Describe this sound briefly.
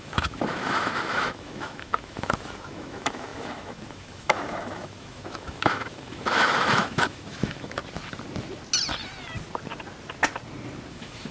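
Black kitten making small sounds as a hand plays with it.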